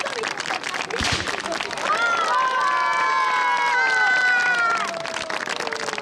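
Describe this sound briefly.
Outdoor audience applauding steadily.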